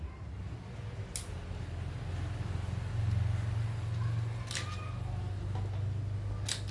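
Sharp clicks from a screwdriver and the small plastic and metal parts of a Lancer soda-fountain valve being taken apart, three of them, over a steady low hum.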